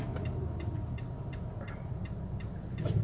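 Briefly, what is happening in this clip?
Road noise heard from inside a moving car: a steady low rumble of engine and tyres, with small clicks and rattles in the cabin.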